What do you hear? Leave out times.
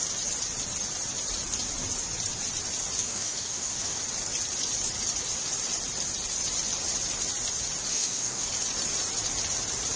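Heavy monsoon rain falling steadily, large drops pattering on gravel, puddles and pavement.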